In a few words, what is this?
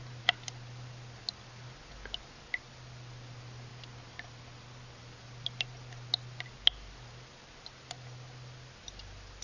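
dripping liquid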